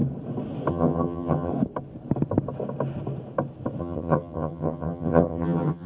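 On-board sound from a motorboat: a low steady hum with frequent irregular knocks and clatter, plus wind on the microphone. The sound drops out for a moment near the end.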